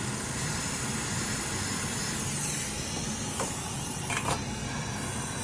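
Hot air rework station blowing a steady airy hiss over the board, warming freshly applied UV solder mask to help it cure. A couple of faint clicks come a little after halfway.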